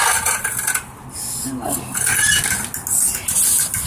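Light clinks and rattles, with a few sharp clicks scattered through.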